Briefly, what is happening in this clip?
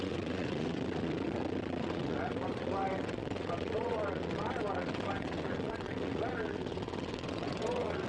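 Several racing lawn mowers with governed single-cylinder engines running together around a dirt track. Their engine pitches rise and fall repeatedly as the machines pass and work through the turns.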